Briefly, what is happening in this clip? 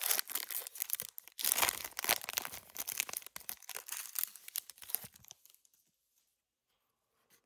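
A trading card pack wrapper from a 2023 Topps Chrome Update hobby box being torn open and crinkled by hand.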